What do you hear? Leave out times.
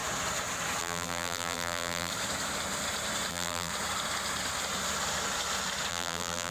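Engine-driven corn sheller that takes whole unhusked ears, running steadily at work as ears are fed in: a loud, even mechanical din with a low engine hum underneath.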